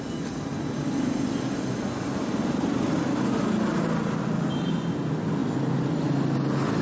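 Motor traffic on a city street: vehicle engines running and passing close by, a steady low rumble that swells from about a second in and grows louder toward the middle.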